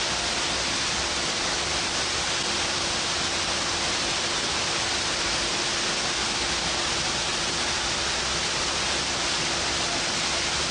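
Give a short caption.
A steady, even rushing hiss that does not change, with a faint steady hum underneath.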